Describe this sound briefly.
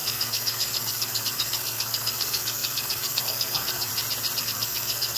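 American Flyer 287 model steam locomotive running under power.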